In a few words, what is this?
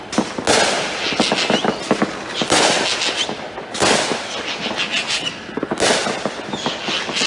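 fireworks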